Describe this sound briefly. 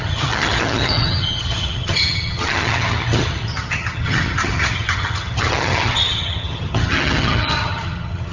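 Squash rally.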